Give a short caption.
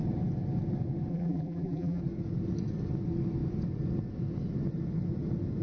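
Cabin noise inside a Boeing 777-200LR in climb after takeoff: the twin jet engines and rushing air make a steady low drone with a constant hum in it.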